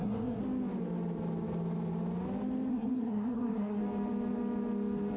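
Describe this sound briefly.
FPV quadcopter's electric motors and propellers whining, recorded from the drone itself.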